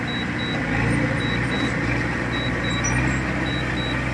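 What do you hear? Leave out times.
Heavy earthmoving machinery's diesel engine running steadily under work.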